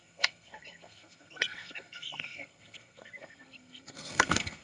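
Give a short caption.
Farmyard fowl in a pen: soft clucking and faint chick peeps.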